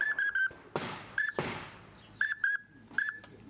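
Duck whistle call blown in short, high whistled peeps, one at a time and in quick runs of two or three, with breathy rushes of air between them, imitating a duck's whistle.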